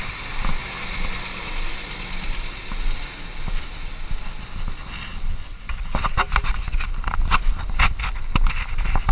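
Hand fumbling over a small action camera's body and microphone: a run of irregular scrapes and knocks starting a little past the middle. Before that, a steady low street ambience.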